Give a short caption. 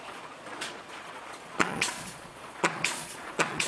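Steady rain on a metal roof, with sharp cracks of a pneumatic nail gun driving nails into rough sawn ceiling boards.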